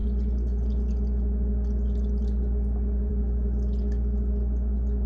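Macadamia nut milk pouring from a carton into a bowl in a thin stream, a faint splashing trickle, over a steady low hum.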